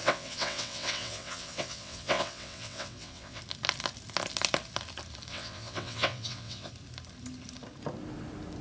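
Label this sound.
frying pork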